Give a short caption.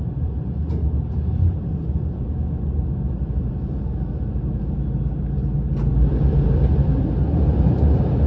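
Running noise heard inside a JR Shikoku 8000 series limited express electric train at speed: a steady low rumble of wheels on rail with a few light clicks.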